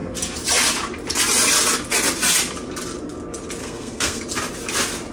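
Scattered clatter and scraping of kitchen dishes and utensils, in several short stretches with a pause in the middle.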